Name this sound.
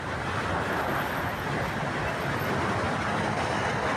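ambient noise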